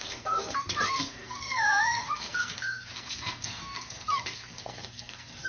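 A litter of young Norwegian Buhund puppies whimpering and squeaking: many short, wavering high whines, one after another, over light scratching and rustling of paws on newspaper.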